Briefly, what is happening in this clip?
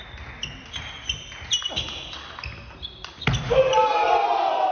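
Table tennis rallies: the plastic ball clicking repeatedly off bats and table, with low thumps between the hits and voices shouting now and then, ringing in a large sports hall.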